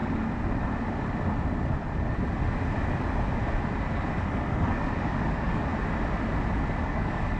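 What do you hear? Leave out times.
A car driving over brick pavement, with tyre noise and engine running.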